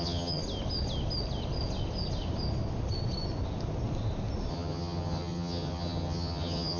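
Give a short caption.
Small songbirds singing in woodland: runs of quick, falling chirps repeated in series, with thin high notes above them, over a steady low background rumble.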